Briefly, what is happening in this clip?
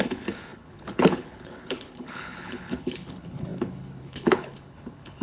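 A padlock being unlocked on the latch of a hard plastic case: metallic jingling and scattered sharp clicks.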